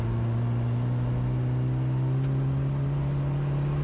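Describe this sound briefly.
Rally car engine heard from inside the cockpit, accelerating hard up through the gears.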